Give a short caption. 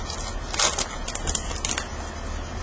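Hockey trading cards being handled and flicked through.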